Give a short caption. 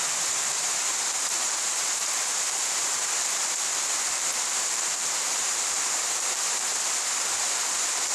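Steady rain falling on leaves, grass and standing water: an even, unbroken hiss.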